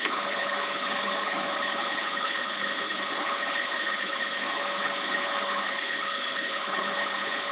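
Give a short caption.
Pillar drill's motor running with a steady whine as its bit bores slowly into a thick metal block held in a vise.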